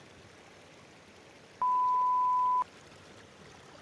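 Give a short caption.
Shallow, fast mountain river rushing over rocks and boulders in a steady rush of water.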